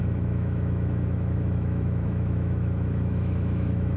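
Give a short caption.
Road vehicle's engine running steadily under way, with wind and road noise.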